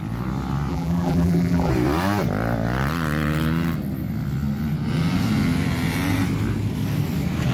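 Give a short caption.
Motocross dirt bikes racing on a dirt track, their engines revving up and dropping in pitch again and again, over a steady low hum.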